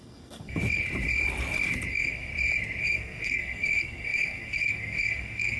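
A cricket chirping steadily, a clear high chirp repeating about two to three times a second, starting about half a second in.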